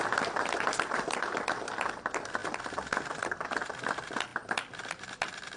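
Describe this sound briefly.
A room full of people murmuring, over many sharp, irregular clicks.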